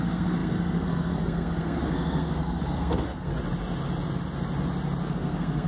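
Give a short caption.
Vehicle engine running steadily with tyre and road noise, heard from inside the cab while driving.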